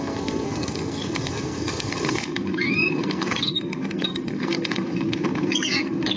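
Small birds chirping in short rising-and-falling calls, several times, over a dense fluttering of many wings as a flock flies past.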